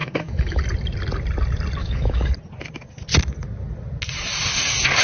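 Plastic bottle handled with small crackles and taps, then a single sharp click as a lighter is struck, followed by a steady hiss for the last second or so.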